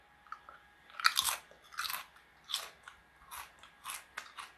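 A fried potato chip being bitten and chewed: a string of short, crisp crunches, the loudest about a second in, then lighter crunches as it is chewed.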